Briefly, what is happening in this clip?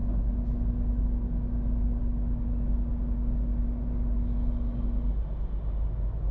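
Scania P410 truck's diesel engine running steadily on the move, a low rumble heard in the cab.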